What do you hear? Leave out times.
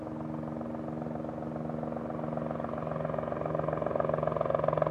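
Aérospatiale AS 350 B Ecureuil helicopter flying with a sling load on a long line.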